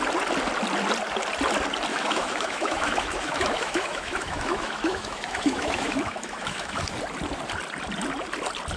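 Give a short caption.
Steady rush of river water flowing.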